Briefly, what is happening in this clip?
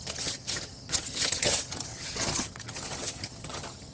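Clear plastic zip-top bag crinkling in quick, irregular crackles as it is handled.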